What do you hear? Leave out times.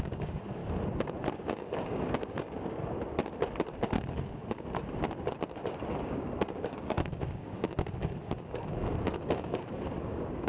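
Aerial fireworks shells bursting in rapid succession: a dense, unbroken barrage of loud bangs over a continuous low rumble.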